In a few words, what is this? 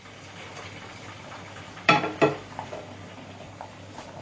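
pan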